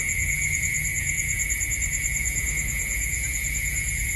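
Steady chorus of night insects: several unbroken high-pitched trills at different pitches, one with a fast pulse, over a faint low rumble.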